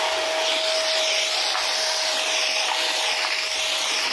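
Morgan vacuum cleaner running steadily, a constant motor tone under a loud rush of air, its floor nozzle pushed back and forth over a tiled floor so the hiss swells and dips about once a second.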